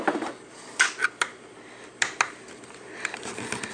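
Hard plastic clicks and knocks from hands handling the opened plastic jukebox housing and its parts: a few separate clicks, then a short patch of rubbing and rattling near the end.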